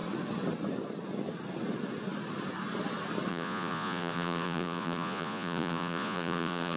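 Steady noise of shallow surf washing over the sand, with wind on the microphone.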